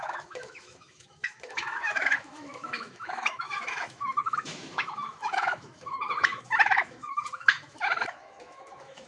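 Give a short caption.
Domestic turkeys gobbling over and over in a near-continuous chorus of rapid rattling calls.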